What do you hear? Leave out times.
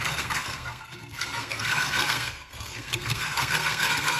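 Wire whisk beating eggs and sugar in a glazed clay dish, with quick strokes of the wires against the dish.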